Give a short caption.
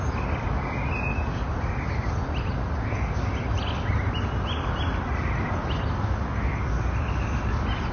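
Small birds chirping over and over against a steady low rumble of outdoor background noise.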